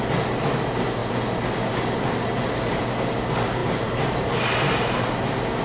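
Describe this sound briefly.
Steady low drone of room noise, with a few short rustling scrapes as a lifter fastens his lifting belt and steps under a loaded barbell.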